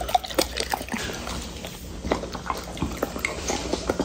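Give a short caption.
Dog chewing a hand-fed piece of lamb chop: faint, irregular crunching and smacking bites.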